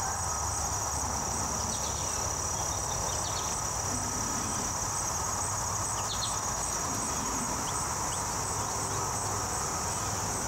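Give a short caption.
A steady high-pitched insect trill, finely pulsed.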